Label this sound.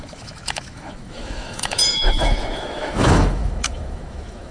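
fishing rod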